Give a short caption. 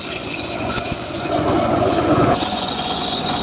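Homemade circular saw bench ripping trembesi (rain tree) planks lengthwise.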